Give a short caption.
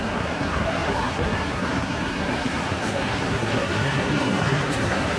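A vehicle engine running steadily with a low hum, with people chatting over it.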